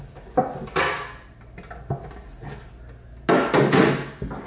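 Clear plastic organizer trays being set into a vanity drawer: a couple of sharp plastic knocks about half a second and a second in, then a longer scraping clatter a little after three seconds.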